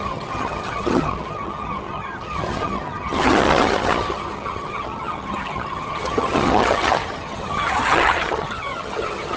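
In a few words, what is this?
sea waves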